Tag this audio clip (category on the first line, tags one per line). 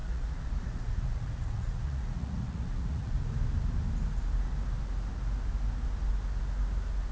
Soundscapes > Nature
alice-holt-forest
phenological-recording